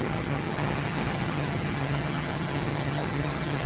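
Vehicle engine running steadily at a low pitch amid continuous street traffic noise.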